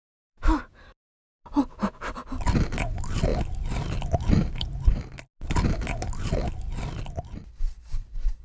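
Crunching and chewing of a crisp baked chocolate-chip cookie, dense for several seconds, then a run of quick separate crunches near the end.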